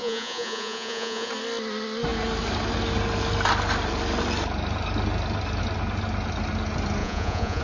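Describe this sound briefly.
Diesel machinery running.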